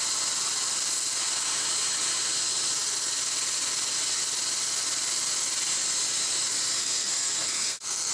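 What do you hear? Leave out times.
Er,Cr:YSGG dental water laser running, its air-water spray making a steady, loud hiss as it works inside a tooth for root canal treatment.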